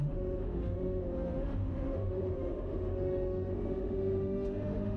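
Toyota 86 GRMN's flat-four engine pulling hard under full throttle, heard from inside the cabin. Right at the start there is a gear change, and then the engine note climbs slowly and steadily as the car gathers speed.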